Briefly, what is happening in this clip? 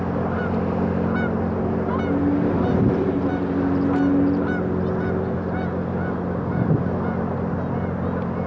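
Great Lakes freighter's diesel engines running with a steady low drone as it passes.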